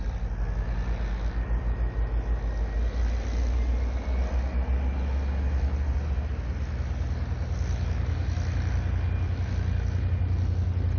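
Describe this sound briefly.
A diesel locomotive hauling a passenger train approaches with a steady deep diesel engine drone, slowly growing louder, mixed with a farm tractor's engine.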